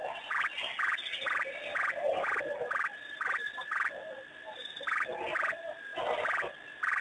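Frogs calling: a regular run of short croaking calls, about two a second, pausing briefly near the middle, over a fainter background chorus.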